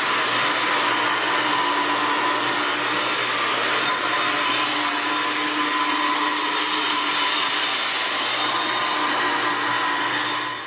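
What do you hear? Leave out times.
Countertop blender running on its milkshake setting, blending milk and chocolate syrup into a milkshake.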